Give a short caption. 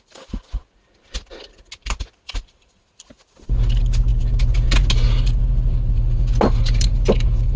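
Small metal RC drivetrain parts (slipper clutch, spur gear and output shaft) handled and clinked together, in light clicks and taps.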